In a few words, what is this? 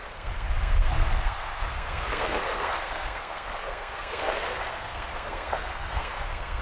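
sea waves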